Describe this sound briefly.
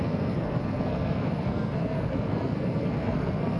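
Floodwater rushing through and below the gates of a dam spillway: a loud, steady roar.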